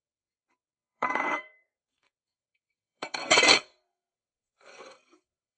Sound effects > Objects / House appliances
ceramic plate b
Picking up and dropping a ceramic plate on a countertop.
porcelain, plate, ceramic, impact, foley